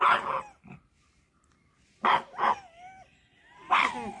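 Pug barking in short, loud barks, one or two at a time, with a brief whine about three seconds in and a quick run of barks near the end.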